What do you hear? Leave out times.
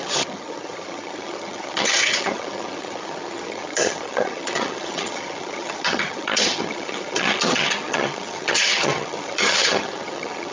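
Socket ratchet clicking in short quick runs with pauses between, as the nuts holding the rear hatch's deck lid panel are run down and tightened.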